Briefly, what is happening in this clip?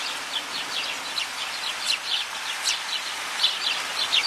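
Fuerteventura stonechat singing.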